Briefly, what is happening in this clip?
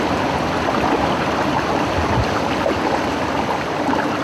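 A mountain torrent rushing, a steady, even sound of flowing water.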